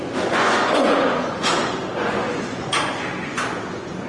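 A set of heavy weighted dips on a dip station: four short bursts of effort noise and knocks, one with each rep, the first and longest about half a second in.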